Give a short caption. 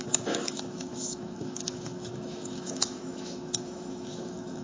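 Clear adhesive tape being handled and pressed around the ends of AA NiMH batteries to hold a jumper wire on the terminals: crinkling and sticky crackles with scattered sharp clicks.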